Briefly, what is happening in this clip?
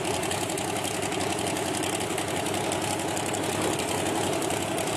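Naturally aspirated drag-race Ford pickup engine idling.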